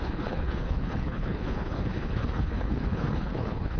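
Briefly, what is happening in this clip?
Yamaha Serow's single-cylinder engine running under way, mixed with steady wind and road noise.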